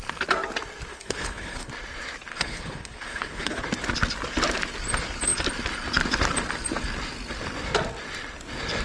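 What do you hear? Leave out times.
Mountain bike descending a loose dirt trail: tyres rolling and scrabbling over dirt and stones, chain and frame rattling with many sharp knocks, and wind rumbling on the camera microphone.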